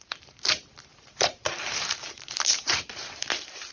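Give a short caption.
Hands squishing, folding and stretching glossy slime studded with foam beads, making a run of sharp sticky pops and clicks.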